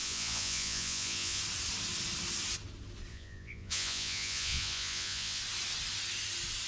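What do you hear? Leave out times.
Paint spray gun hissing in three long passes, with birds chirping in the gaps between them.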